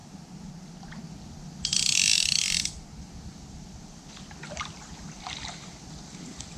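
Centrepin reel's ratchet check buzzing for about a second, a fast run of clicks as the drum spins. A few lighter clicks follow later.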